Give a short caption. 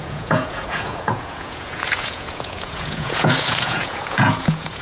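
A kitchen knife slicing lamb kidneys on a wooden chopping board.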